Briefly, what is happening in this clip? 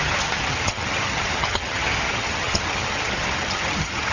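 Wood campfire crackling: a steady hiss with scattered sharp pops.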